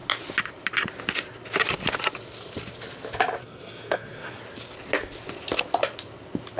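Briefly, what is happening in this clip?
Red plastic Paw Hide dog puzzle toy clattering and clicking irregularly as a puppy noses and paws at its sliding covers, pushing the toy around to get at hidden treats.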